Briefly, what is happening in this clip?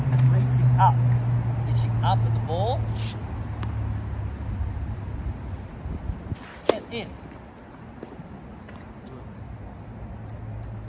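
Two hard serves.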